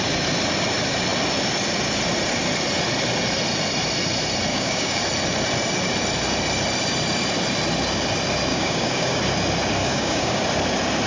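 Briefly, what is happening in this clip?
Antonov An-22 Antei's four Kuznetsov NK-12 turboprops, driving contra-rotating propellers, running on the ground after start-up: a loud, steady drone with high whining tones over it.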